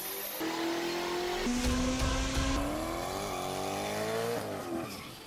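Quick cuts between high-revving performance car engines, the pitch jumping to a new level at each cut. In the last clip the revs climb for about a second and a half and then drop away, with tires squealing in a burnout.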